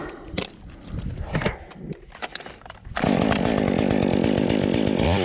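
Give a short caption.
A few scattered knocks.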